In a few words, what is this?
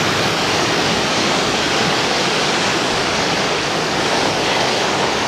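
surf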